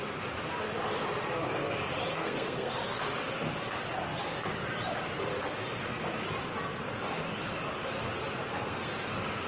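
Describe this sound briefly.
Several radio-controlled model cars racing around an indoor track, their motors whining up and down in pitch as they accelerate and brake, over tyre and hall noise.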